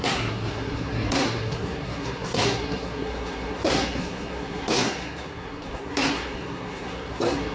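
Barefoot kicks smacking a handheld kick paddle, eight sharp slaps about every second and a quarter, each followed by a short echo in the hall.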